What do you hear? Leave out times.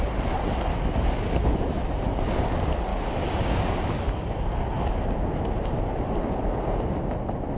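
Steady, loud wind rushing over a skydiver's camera microphone during a night freefall.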